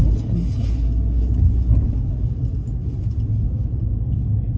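Steady low engine and road rumble of a car heard from inside the cabin while it is being driven.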